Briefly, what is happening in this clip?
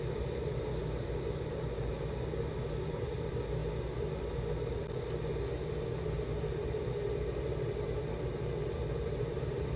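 Steady hum of a ventilation fan, with a low rumble underneath and a faint constant tone.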